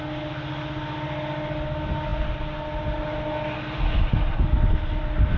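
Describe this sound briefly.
Diesel locomotives of a freight train running with a steady droning whine of several held tones.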